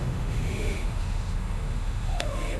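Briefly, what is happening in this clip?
Yellow Labrador whining in a string of short, falling whimpers over a steady low rumble. It is the whine of a dog recovering from abdominal surgery, which his owner says he also makes anywhere new or unwelcome, so it does not clearly show pain.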